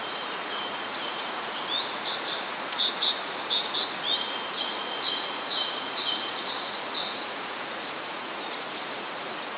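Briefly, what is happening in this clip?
A small bird singing in the background: bouts of rapid, high-pitched repeated notes.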